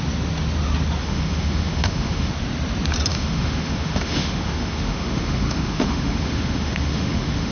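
Low, steady hum with a few faint, sharp clicks and taps, the loudest about one and a half seconds in: metal tools and parts being handled at a bicycle disc brake caliper.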